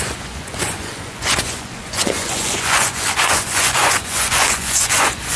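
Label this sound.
shovel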